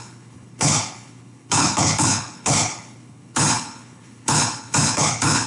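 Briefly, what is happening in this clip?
Drumsticks on a kitchen table top playing a snare drum exercise of buzz rolls and single strokes. Quick clusters of strokes, the buzzed five-, nine- and seventeen-stroke rolls, alternate with separate taps in a steady pulse.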